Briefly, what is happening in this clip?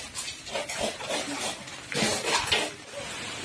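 Open wood fire burning under a large pot of water: a run of irregular knocks and crackles.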